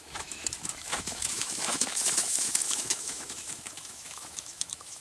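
Hoofbeats of a horse trotting on soft arena dirt, growing louder as it passes close and then fading.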